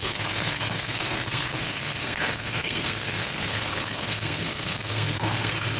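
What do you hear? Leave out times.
Chopped onions sizzling as they fry in hot oil in a metal kadhai, stirred with a metal spoon.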